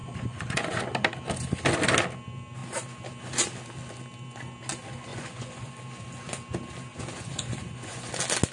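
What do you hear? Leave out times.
Plastic packaging and bubble wrap crinkling and rustling as items are unpacked, with many small clicks and knocks from handling, and several louder bursts of crinkling.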